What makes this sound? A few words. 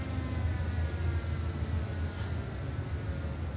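siren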